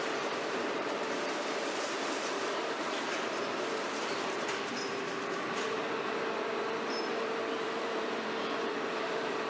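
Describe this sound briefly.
High-reach demolition excavator (KMC 400 on a Hitachi 350 base) running steadily with a constant hydraulic whine while its boom attachment works at the concrete upper floors, with scattered cracks and clatter of breaking concrete and debris.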